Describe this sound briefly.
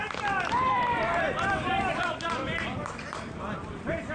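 Rugby players shouting and calling to each other on the field, several voices at once.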